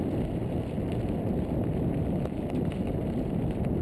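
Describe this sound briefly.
Montague Paratrooper Pro mountain bike ridden along a gravel trail: tyres rolling over the gravel, an occasional light rattle, and wind rushing over the microphone.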